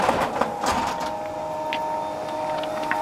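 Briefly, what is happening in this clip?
150 kW Canyon Hydro Pelton turbine and its generator running, heard from outside the turbine house: a steady machine whine of several held tones over a rushing hiss. A few short sharp knocks sound over it.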